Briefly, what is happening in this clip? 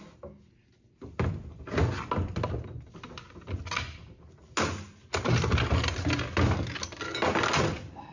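Metal parts of a 700R4 automatic transmission clunking, rattling and scraping as it is taken apart, in three runs of knocks with short pauses between.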